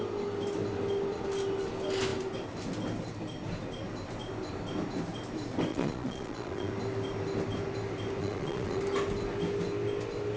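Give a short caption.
JR West 221 series electric train running, heard from on board: a steady rumble with scattered rail clicks and a motor-and-gear whine.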